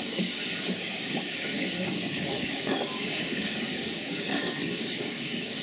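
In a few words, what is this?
steam train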